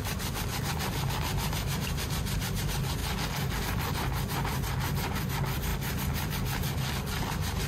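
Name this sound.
hair washing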